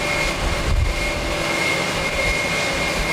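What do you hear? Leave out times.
Jet airliner engines running at taxi power: a steady high whine with a lower hum under it, as the airliners roll slowly past.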